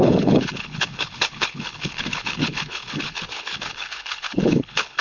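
Rumbling gusts of wind on the microphone at the start and again briefly near the end. Between them come many small, irregular clicks and ticks of shallow seawater splashing and dripping around wading legs.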